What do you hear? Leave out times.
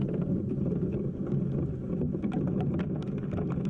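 Heavy rain of a hailstorm beating on and around a GoPro: a loud, steady low rumble with many sharp ticks of drops striking close to the microphone.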